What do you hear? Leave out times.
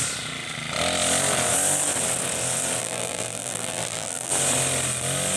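Backpack brush cutter with an Ogawa GX35 four-stroke engine running under load, its pitch rising and falling as the throttle is worked, with the nylon trimmer line whipping through grass.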